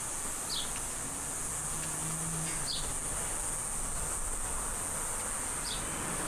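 Steady high-pitched insect drone in summer heat, with a bird giving a short falling chirp three times, over a low, uneven rumble.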